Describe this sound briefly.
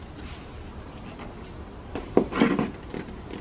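Scattered rustles, taps and light knocks of snakeskin-print leather ankle boots being handled and pulled on.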